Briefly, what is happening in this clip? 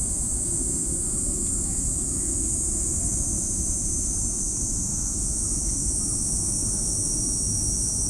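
Outdoor ambience: a steady low wind rumble on the microphone, with a continuous high-pitched hiss above it.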